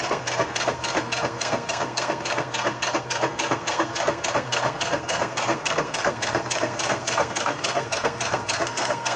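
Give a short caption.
Electric domestic sewing machine stitching continuously at a fast, even rhythm, the needle mechanism clicking with every stitch.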